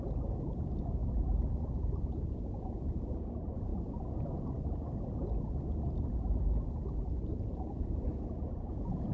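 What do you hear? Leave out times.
Underwater ambience: a steady, muffled low rumble and gurgle of water.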